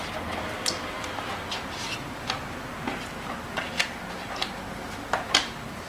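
Irregular light clicks and taps of a plastic spatula scraping soft cream cheese out of a plastic tub and against a stainless steel bowl, two of them louder close together late on. A low steady hum lies underneath.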